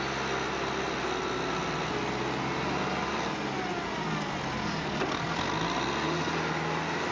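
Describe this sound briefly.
Kubota tractor diesel engine running steadily as it works through deep mud.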